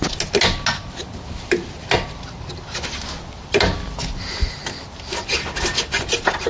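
Scraping and rubbing with irregular sharp knocks, three louder ones about a half, two and three and a half seconds in, as the drilled-out old rear axle bushing and its inner metal collar are worked loose inside the Chevy Aveo's rusty trailing arm eye.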